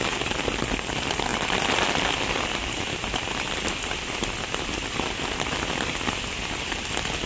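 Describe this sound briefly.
Heavy rain pouring onto a paved street, puddles and leafy trees.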